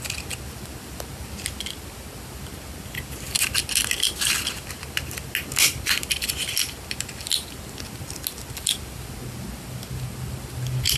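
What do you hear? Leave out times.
Sharp plastic clicks and snaps with light rustling as small handheld plastic craft punches are handled and pressed, in scattered bursts with a few much louder clicks.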